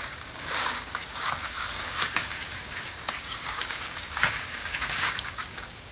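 Corgi puppies scrabbling about in a bed of wood shavings: faint scattered rustling and crackling, with a few sharp light clicks.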